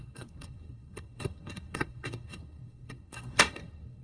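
Tarot cards being shuffled by hand, a soft, irregular run of small card clicks and flicks. There is a louder click near the end.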